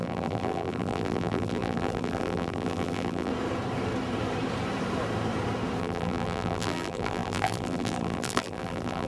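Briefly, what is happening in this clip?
Old-style Dalian electric tram running with a steady rumble of motor and wheels on the rails.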